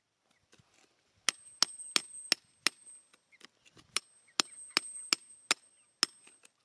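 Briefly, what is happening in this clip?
Sharp ringing clicks of a hard tool striking stone, in five bursts of about five to ten quick taps, as stony soil is chipped away from a buried crystal.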